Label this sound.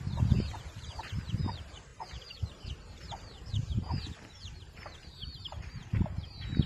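chicken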